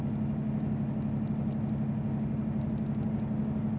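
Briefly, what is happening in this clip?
Semi-truck diesel engine droning steadily at highway cruising speed, heard inside the cab with road noise.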